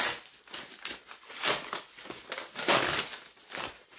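Parcel packaging crinkling and rustling as it is handled and torn open, in several bursts, with the loudest about a third and three-quarters of the way through.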